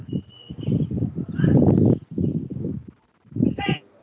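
Garbled, choppy call audio: loud irregular bursts of distorted sound with no clear words, as an online meeting connection breaks up.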